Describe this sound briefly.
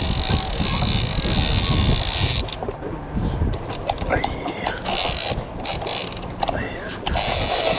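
Shimano TLD 2-Speed lever-drag reel being cranked by hand, its gears turning and clicking as line is wound in on a hooked fish.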